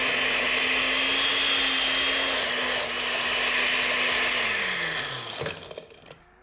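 Countertop blender with a glass jar running steadily, blending ice cream and milk into a shake. About three and a half seconds in it is switched off and the motor winds down, its hum falling in pitch until it stops near the end.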